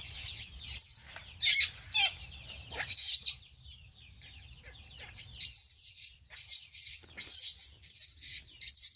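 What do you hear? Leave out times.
Newborn baby monkey giving repeated shrill, high-pitched squeals in runs of short cries.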